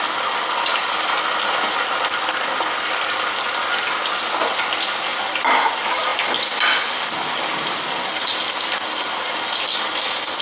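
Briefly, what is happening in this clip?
A floured piece of Nile perch deep-frying in hot oil in a small stainless steel saucepan: a steady sizzle full of small crackles.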